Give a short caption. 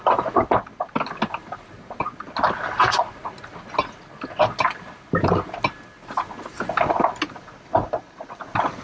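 Inside a truck cab crawling over a rough dirt trail: irregular knocks, clicks and rattles as the truck bumps along.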